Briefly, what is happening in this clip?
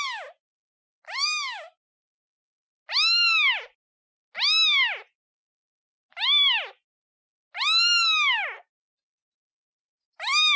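Domestic kitten meowing repeatedly.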